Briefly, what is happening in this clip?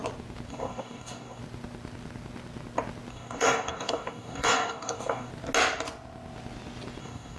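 Sharp metal-on-metal clinks of quarter-inch flat steel bracket pieces and a centre punch on a workbench. There are a few light taps.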